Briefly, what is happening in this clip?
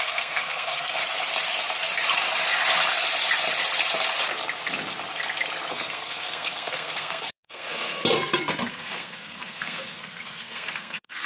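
Chicken pieces frying in hot mustard oil in a deep kadai.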